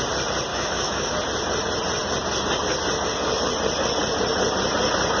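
Old wheel loader's diesel engine idling steadily just after a cold start, run cold without its block heater or ether.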